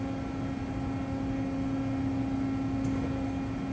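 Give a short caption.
Doosan DCM 2740 CNC bridge mill running.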